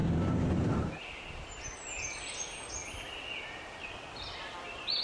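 Songbirds chirping in a quiet outdoor background: many short, high chirps, with a louder call near the end. A low rumble fades out in the first second.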